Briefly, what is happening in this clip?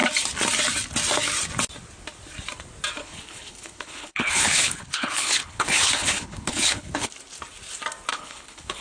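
A metal spoon stirring and scraping around an aluminium pot, with irregular strokes and clinks against the metal, over a bubbling brown sauce that sizzles. The stirring comes in busy spells with quieter gaps between them.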